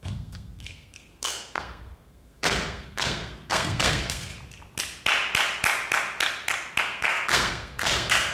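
Dancer's shoes striking the stage floor in percussive footwork: a few spaced stamps at first, then a fast, even run of taps at about four to five a second from about five seconds in.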